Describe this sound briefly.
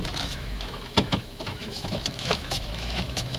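Jeep crawling slowly off-road in four-wheel drive: a low steady engine rumble under frequent irregular knocks, clicks and rattles as the vehicle lurches over rough ground, with a few sharp louder knocks.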